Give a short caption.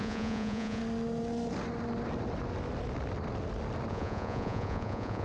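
Sport motorcycle's engine running at high road speed, under heavy rushing wind and road noise.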